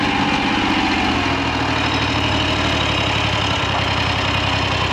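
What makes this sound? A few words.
motorcycle engine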